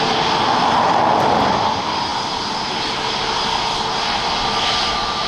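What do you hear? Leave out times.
Airbus A321neo's twin jet engines at taxi power as the airliner rolls past: a steady whine over a rumble.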